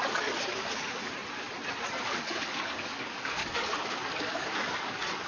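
Heavy rain pouring down, a loud steady hiss.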